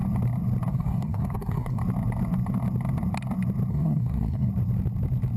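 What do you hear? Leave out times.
Loud, steady wind rumble on a bike-mounted GoPro camera moving at racing speed.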